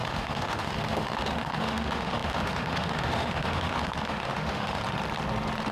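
A tow vehicle's engine running low and steady as it pulls a boat trailer slowly forward, its tone shifting slightly partway through, with light rain making scattered ticks.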